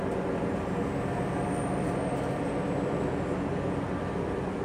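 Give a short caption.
Interior of a 2003 New Flyer D60LF articulated bus under way: its Detroit Diesel Series 50 diesel engine and Allison transmission run steadily under road noise, with engine tones drifting in pitch as the speed changes.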